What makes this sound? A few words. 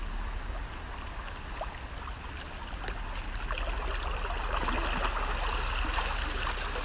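water lapping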